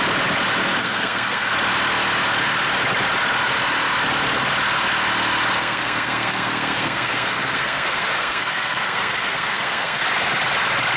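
DeWalt DCS367 compact brushless reciprocating saw running flat out, its Milwaukee Torch carbide-tooth blade sawing through 1-inch black steel pipe. A steady, even saw noise that cuts off suddenly near the end as the blade finishes the cut.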